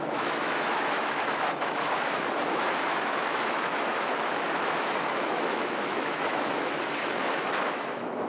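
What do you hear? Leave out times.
Paramotor engine and propeller running steadily in flight, a steady hum of several tones.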